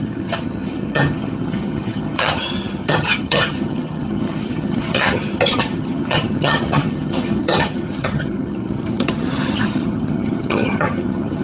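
Metal spatula clinking and scraping against a square nonstick frying pan as greens and meatballs are stirred, a dozen or so irregular sharp clinks.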